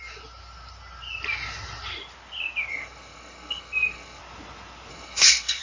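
A single sharp finger snap near the end, the cue for students to say the sound aloud. Before it there is only a faint background with a few short, faint chirps.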